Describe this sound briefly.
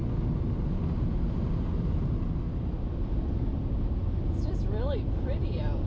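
Steady low road and engine rumble heard from inside a car driving on a highway.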